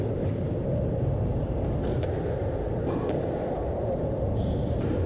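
A squash ball knocked about in a rally: a few sharp knocks of racket strikes and the ball hitting the walls, over a loud steady low rumble.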